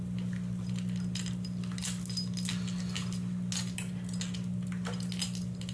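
Scattered light clicks, taps and clinks of small glass and hard objects being handled and set down, over a steady low hum.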